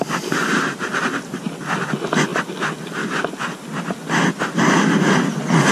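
A person breathing hard in irregular puffs close to the microphone, with shirt fabric rubbing over the camera and scattered small handling clicks.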